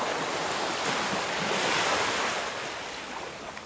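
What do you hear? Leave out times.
Ocean surf: a continuous rush of waves breaking and washing up on the shore, swelling and fading with each wave. Four or so swells come through.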